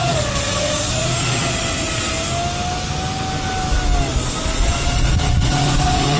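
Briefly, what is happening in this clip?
Blade 130X micro RC helicopter in flight: a steady high-pitched whine from its motors and spinning rotors.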